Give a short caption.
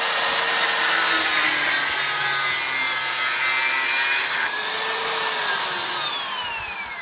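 Corded angle grinder with a cut-off disc cutting through a car's exhaust pipe: a high motor whine that sags each time the disc bites into the metal and recovers when it eases off.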